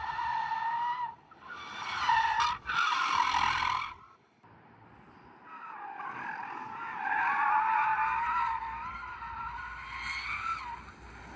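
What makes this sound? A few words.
tire squeal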